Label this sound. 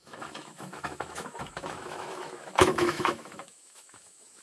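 tool strikes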